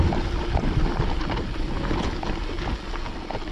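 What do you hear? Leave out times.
Wind buffeting the microphone and tyres running over a gravel forest road on a moving mountain bike, with a steady patter of small knocks and rattles.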